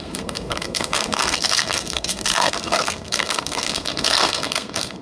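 Foil wrapper of a 2021 Topps Finest baseball card pack being torn open and crinkled by hand: a quick run of crinkling rustles, with louder bursts about two and a half and four seconds in.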